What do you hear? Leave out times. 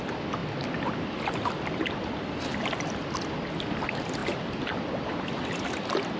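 Kayak paddling on lake water: the paddle blades swish and drip, with frequent short splashes and light knocks.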